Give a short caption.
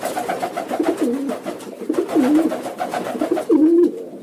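Domestic pigeons cooing, low coos repeating over and over and overlapping one another.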